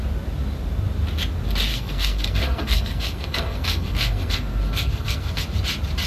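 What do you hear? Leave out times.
A raw carrot being grated on a handheld metal grater.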